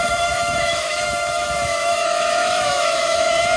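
FPV quadcopter with a GoPro on top hovering, its propellers giving a steady whine with stacked overtones that wavers slightly in pitch, dipping about a second in and again near three seconds.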